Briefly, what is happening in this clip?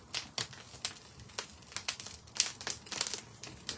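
Wood fire of burning logs in a stone fireplace crackling, with many irregular sharp pops and snaps.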